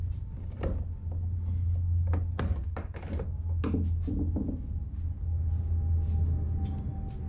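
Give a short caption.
Clicks, taps and knocks of the plastic housing of a Homelite corded electric chainsaw as it is handled and taken apart by hand.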